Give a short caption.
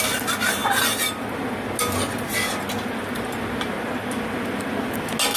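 Metal spatula scraping and clinking against a metal kadai as a watery curry of potatoes, pointed gourd and prawns is stirred: scattered short scrapes and knocks over a steady hiss.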